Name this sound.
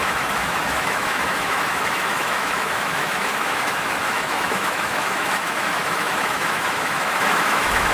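rain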